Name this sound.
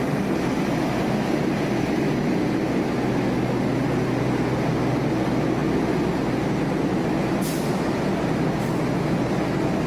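train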